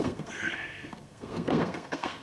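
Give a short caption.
Plastic knocks, clicks and scraping as a Ford Flex's front bumper cover is pried and pulled free of its clips at the wheel-arch corner. Several sharp knocks come at uneven intervals.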